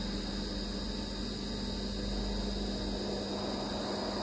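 Industrial single-needle sewing machine running steadily as it stitches a fabric binding around a curved neckline.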